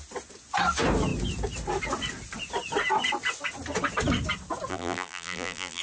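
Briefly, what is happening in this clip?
A flock of hens clucking on and off, with short calls scattered through, and a few low thumps.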